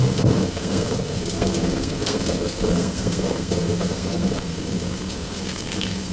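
Light scraping and tapping of a spoon working flour out of a wooden scoop into a bowl of sourdough starter, a scatter of soft ticks with a small knock about half a second in, over a steady low hum. Near the end a little water is poured in from a glass.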